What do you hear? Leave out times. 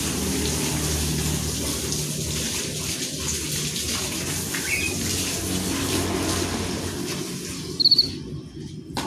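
Garden hose spraying water over bird cages, a steady hiss, with caged birds fluttering their wings in the spray.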